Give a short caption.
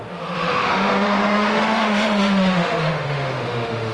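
Rally car engine revving hard and backing off again and again as the car weaves through a cone slalom.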